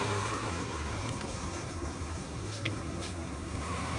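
Outdoor crowd ambience: distant chatter over a steady low rumble, with a few faint clicks about three seconds in.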